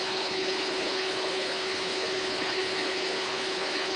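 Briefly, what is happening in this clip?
CNC vertical machining centre running while it taps a hole: a steady mechanical whine over a hum.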